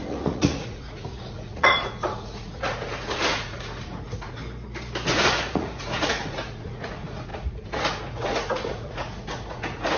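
Wire whisk stirring thick chocolate cake batter in a mixing bowl, with irregular light clicks and scrapes of the whisk against the bowl.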